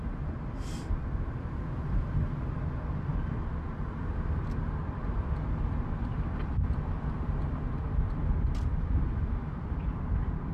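Steady low road and engine rumble heard inside the cabin of a moving taxi, with a single sharp thump a little past halfway. Two brief hisses break in, one near the start and one near the end.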